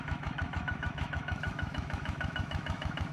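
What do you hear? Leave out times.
Single-cylinder diesel engine of a walk-behind two-wheel tractor (Kubota ZT140) running steadily under load while it pulls a plough through turf, with a fast, even beat of firing strokes.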